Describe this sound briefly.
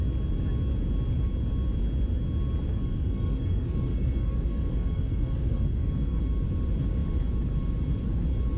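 Boeing 737 MAX 8's CFM LEAP-1B28 turbofan engines at takeoff thrust, heard from the cabin over the wing during the takeoff roll. A loud, steady rumble carries several steady high whining tones as the jet accelerates down the runway.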